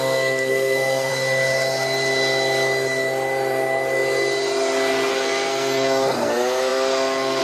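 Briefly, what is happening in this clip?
Leaf blower running steadily at high speed, blowing dirt and litter off bare ground.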